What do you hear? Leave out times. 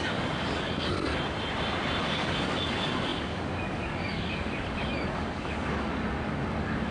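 Surf washing on a beach, a steady rush of noise.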